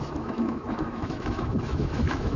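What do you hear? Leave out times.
A moving vehicle's rumble with wind buffeting the microphone.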